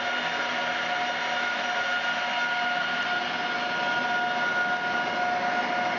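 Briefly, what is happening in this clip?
3000-litre vacuum mixer homogenizer running: a steady mechanical drone with several steady whining tones from its motors.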